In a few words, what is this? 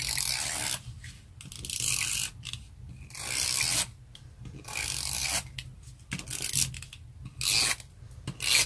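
tape runner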